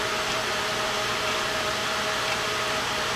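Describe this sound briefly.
Room tone: a steady hum and hiss with faint steady tones underneath, and no clicks or handling sounds standing out.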